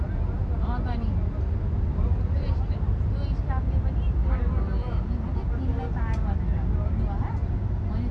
Soundscapes > Urban
AMB-BusInterior,Engine,Walla-Pokhara,Nepal-16Jul2025-0944H
Interior sound of a long distance bus on a highway road in Nepal. Recorded with iPhone 14 Pro internal microphone.